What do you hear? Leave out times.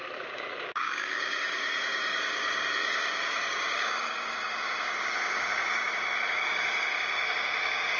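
RC construction machines and RC truck running, a steady engine-like drone layered with motor and gear whine.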